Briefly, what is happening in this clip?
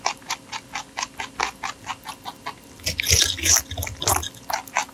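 A lionhead–Dutch mix rabbit chewing a whole cucumber.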